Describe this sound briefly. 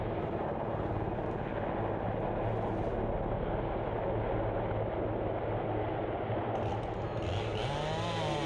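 Stihl chainsaw running off-camera.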